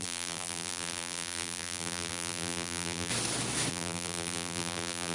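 Thin plastic bag crinkling and rustling in steady handling as its neck is gathered and twisted closed around marinated meat.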